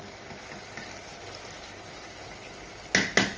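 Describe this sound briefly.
Chicken pieces sizzling and simmering in sauce in a stainless steel pot, a steady hiss.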